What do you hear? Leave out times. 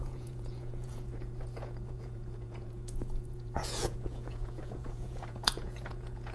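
Close-miked chewing of a large mouthful of spaghetti and rice: wet mouth clicks and smacks scattered throughout.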